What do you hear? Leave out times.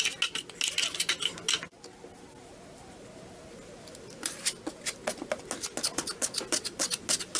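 Steel drywall knife scraping and clicking against a metal mud pan as joint compound is worked and loaded: a quick, irregular run of sharp scrapes.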